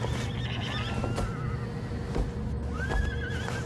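Two faint horse whinnies, each a wavering call, the first about half a second in and the second near the end, over a low steady hum.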